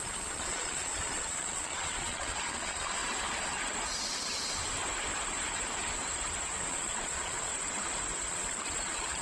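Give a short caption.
River ambience: a steady, even rush of flowing water, with a thin high tone held throughout.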